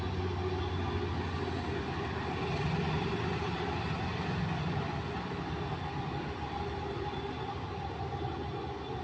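Heavy diesel engine of a logging truck running steadily under load as the truck descends a steep dirt slope.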